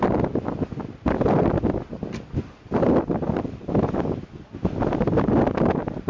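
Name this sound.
wind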